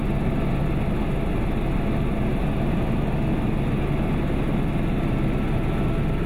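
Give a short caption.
Small aircraft's engine and propeller running at a steady cruise, a constant loud drone heard from inside the cabin.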